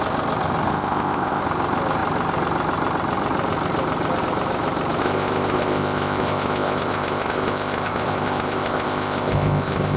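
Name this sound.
tractor engine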